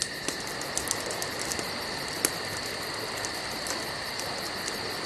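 Night insects calling steadily, a continuous trill with a fast, even high pulsing, with a few scattered sharp crackles from a campfire.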